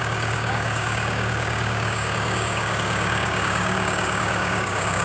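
Case backhoe loader's diesel engine running at a steady idle, its tone shifting slightly about four and a half seconds in.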